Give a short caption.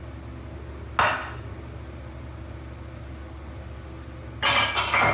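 Glass bowl and kitchenware knocked down on a marble countertop.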